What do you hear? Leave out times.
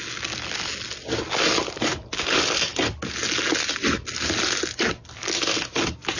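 Hands squishing slime, in three short takes. First come dense crackles from bubbly red slime.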